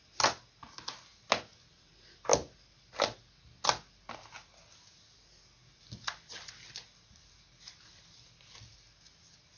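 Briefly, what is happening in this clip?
Purple fluffy slime being squished and poked with fingertips. Two longer squelches come first.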